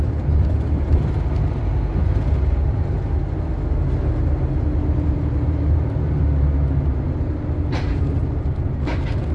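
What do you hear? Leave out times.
Scania Omnicity single-deck bus on the move, heard from inside the saloon.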